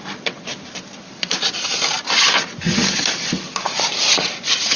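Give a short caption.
Paper pages of a small printed booklet being handled and turned by hand: a few faint clicks.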